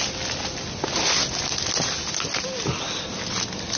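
Footsteps and brushing through leafy undergrowth on rocky woodland ground: irregular rustles and crunches with a few sharp clicks.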